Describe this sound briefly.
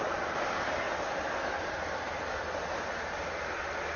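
Aster Union Pacific FEF 4-8-4 live-steam model locomotive running on an elevated garden railway.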